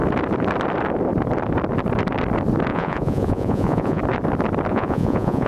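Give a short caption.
Wind buffeting the camera's microphone during a fast downhill run through snow: a loud, steady rumbling rush with no break.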